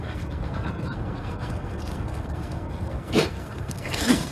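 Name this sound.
dog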